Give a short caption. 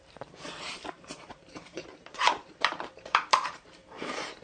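Wooden spoon scraping and clinking against a stainless steel bowl as fried rice is stirred and scooped up, in irregular bursts, with chewing between the spoonfuls.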